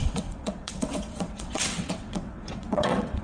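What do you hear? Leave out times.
Marinated meat being pushed onto metal skewers.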